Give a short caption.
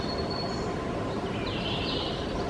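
Woodland birds singing, several songs and calls overlapping: short whistled notes, chirps and trills, all through.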